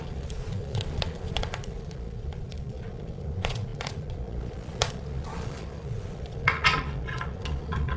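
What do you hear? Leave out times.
Wood fire crackling and popping in the open firebox of a US Stove 1269E wood stove.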